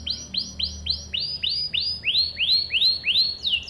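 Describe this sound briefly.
Domestic canary singing long rolling trills: phrase after phrase of fast repeated sweeping notes.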